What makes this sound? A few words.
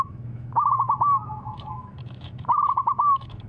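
dove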